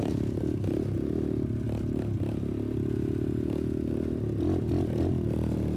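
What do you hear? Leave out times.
Small single-cylinder four-stroke engine of a 120cc Honda-clone pit bike running steadily while riding along, with little change in pitch, and brief clattering and scraping noises here and there.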